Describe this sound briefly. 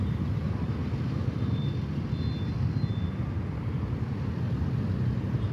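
Road traffic of motorcycles and cars running past at an intersection, a steady rumble with no single vehicle standing out.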